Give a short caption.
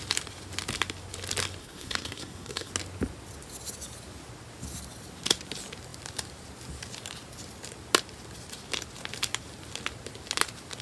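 Hands crumbling and crushing pieces of gym chalk (magnesium carbonate) among loose broken chalk.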